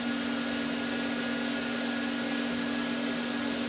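RTI Vortex 4200 Memjet wide-format printer running with a steady mechanical hum and whir during its automatic print-head calibration.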